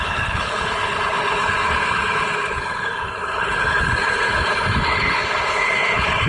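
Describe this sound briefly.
Radio-controlled Caterpillar D9 dozer model running, its motor sound steady with some rises and falls in pitch as it works the gravel. Scattered knocks and crunches of stones under the tracks and blade.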